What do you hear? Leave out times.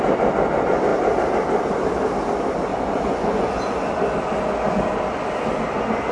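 Electric train running, heard from inside the carriage.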